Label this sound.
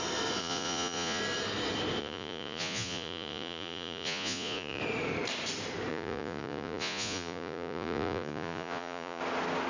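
nail gun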